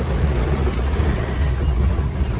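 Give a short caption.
Steady cabin noise of a car driving through heavy rain: a deep low rumble with an even hiss of rain and wet road.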